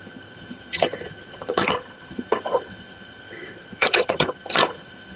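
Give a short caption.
LEGO plastic pieces and minifigures being handled and set down on a brick model.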